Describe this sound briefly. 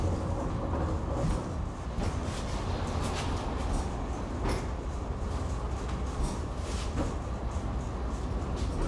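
Tram running on its rails, heard from on board: a steady low rumble with scattered clicks and knocks of the wheels on the track.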